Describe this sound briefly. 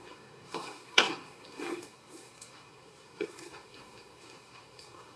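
Close-miked eating sounds: a series of short clicks and taps.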